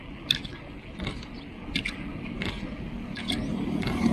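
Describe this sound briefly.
A bicycle being pedalled.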